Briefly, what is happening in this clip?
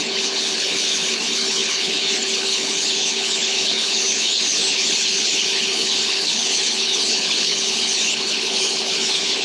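A large flock of red-billed queleas chattering without a break, a dense high twittering, over a steady low hum.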